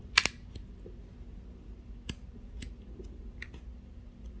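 Paper sticker-book pages being turned by hand: one brief papery flap about half a second in, followed by a few faint light clicks and taps as the book is handled.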